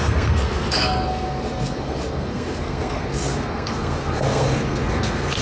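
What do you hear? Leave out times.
Sheet of paper being folded by hand on a tabletop: irregular rustling and rubbing as fingers slide over it and press the creases flat, with a few short sharp clicks.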